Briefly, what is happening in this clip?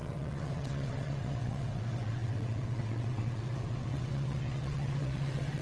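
Metra EMD F40PH diesel locomotive working hard as it pulls a commuter train away: a loud, steady low engine drone, with bilevel passenger cars rolling past close by.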